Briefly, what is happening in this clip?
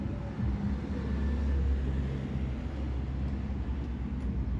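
Street traffic: motor vehicles running and passing, with a steady low engine hum.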